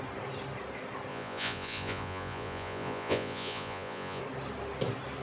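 A spoon clinking against a metal kadhai as cumin seeds are tipped into hot mustard oil. There are two sharp clinks about one and a half to two seconds in, then single taps near the middle and near the end. Under the clinks is a faint crackle of the seeds in the oil.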